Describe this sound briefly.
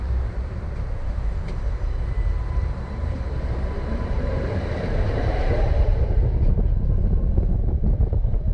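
Electric tram standing with a steady low hum.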